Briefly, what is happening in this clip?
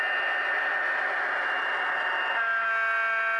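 Sound decoder in a model diesel locomotive playing a steady diesel engine running sound through its small speaker.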